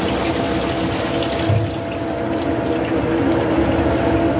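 Low-pressure water spray hissing steadily as it rinses excess water-washable fluorescent penetrant off a pistol barrel during liquid penetrant inspection. The spray's hiss softens about two seconds in.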